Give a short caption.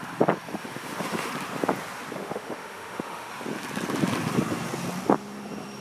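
Wind buffeting the microphone in gusts, over the low, distant rumble of a diesel freight train slowing to a stop.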